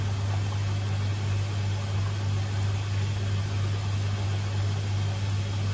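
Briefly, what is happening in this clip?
Samsung WW90J5456FW front-loading washing machine running mid-cycle with its drum at rest, giving a steady low hum.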